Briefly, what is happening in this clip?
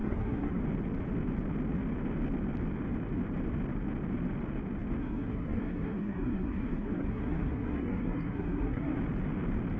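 Wind rushing through tree leaves, slowed and pitched down by editing effects into a steady low rush with no breaks or rhythm.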